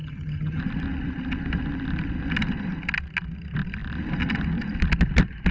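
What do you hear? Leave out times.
Mountain bike rolling fast downhill over a rough, leaf-covered dirt trail, heard from a camera mounted on the bike.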